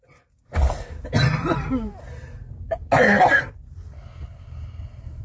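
A person coughing and clearing their throat in three short bouts, the last one the loudest.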